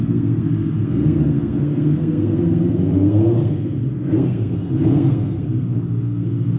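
Motorcycle engine idling steadily, blipped up in revs briefly about three and a half and four and a half seconds in.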